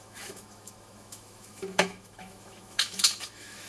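A few sharp metal clinks against a stainless steel saucepan holding mineral oil, as objects in and around the pot are handled: the loudest about halfway through, two more close together near the end. Under them runs a faint steady hum.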